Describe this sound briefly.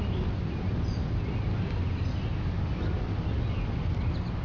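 Outdoor ambience: wind rumbling on the microphone.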